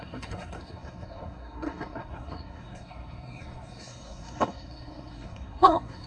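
Backyard hens making soft, quiet clucks and trilling calls, with two short, louder clucks near the end.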